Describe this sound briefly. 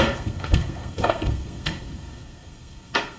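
Several light knocks and clicks at uneven spacing over quiet room tone.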